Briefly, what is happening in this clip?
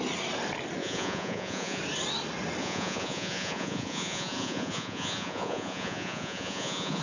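Radio-controlled monster trucks racing, their motors whining up and down in pitch over crowd chatter.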